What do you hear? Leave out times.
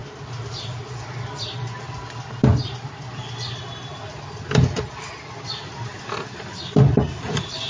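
Sharp metallic knocks as the laminated steel field coils of a demolition hammer are handled and set down on a workbench.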